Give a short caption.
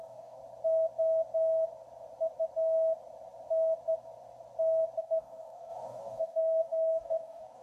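Morse code (CW) signal received on a QRP Labs QCX transceiver: a single-pitched beeping tone keyed in dots and dashes over a hiss of band noise.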